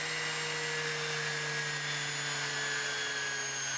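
Neiko mini bench grinder's high-speed motor running with no load, its 3-inch grinding and polishing wheels spinning free. The whine falls slowly and smoothly in pitch as the speed dial winds it down from just over 10,000 RPM.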